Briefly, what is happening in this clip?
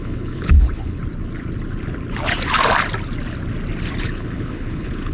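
Fishing cast from a bass boat's front deck.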